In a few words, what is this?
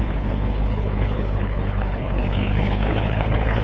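tractor engine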